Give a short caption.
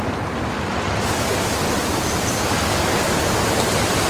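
Soft, steady outdoor ambience.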